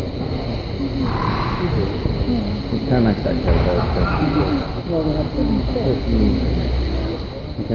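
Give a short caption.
Indistinct voices and low chatter echoing in a large indoor arena.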